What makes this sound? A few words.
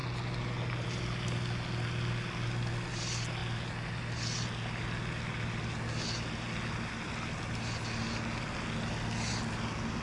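fly line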